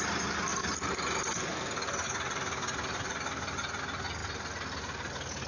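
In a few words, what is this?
tractor engine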